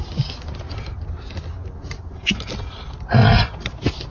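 Small plastic clicks and handling noises from wiring connectors and trim being worked by hand under a truck's dashboard, with one sharp click about two and a half seconds in and a short louder scuffle about a second later.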